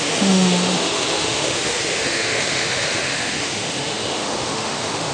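Steady rushing noise, even throughout, with a short low hum lasting about half a second near the start.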